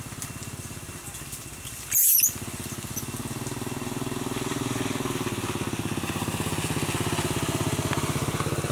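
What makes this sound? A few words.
vehicle engine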